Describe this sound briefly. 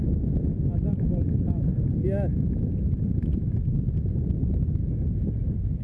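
Steady low rumble of wind buffeting the microphone of a camera on a moving bicycle, with tyre noise from a wet tarmac path; a short knock now and then.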